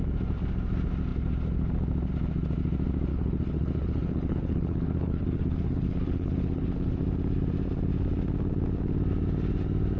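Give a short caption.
Triumph Speed Twin 1200's parallel-twin engine running steadily while riding.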